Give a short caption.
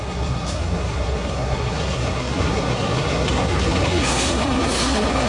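Victorian Railways T-class diesel locomotive T411 pulling away with a train of vintage coaches. Its diesel engine throbs steadily and grows gradually louder as it approaches and passes.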